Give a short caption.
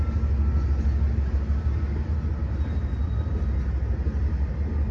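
Freight train rolling past close by. A deep rumble from the CSX CM44AC diesel locomotive is heaviest early on and slowly eases as it moves off.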